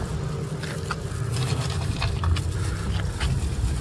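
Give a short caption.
Street traffic with a motor vehicle's engine running nearby.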